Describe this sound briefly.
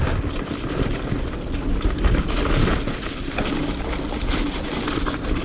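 Marin Rift Zone 3 full-suspension mountain bike descending a dirt forest trail at speed: tyres running over dirt and roots, with the chain and frame rattling and knocking at every bump, heard from the bike-mounted action camera.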